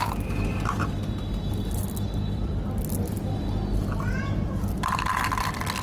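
Small sugar-coated chocolate candies rattling and clicking against a small plastic bottle as they are tipped out into the hand and dropped back in, with a louder clatter of candies falling into the bottle about five seconds in.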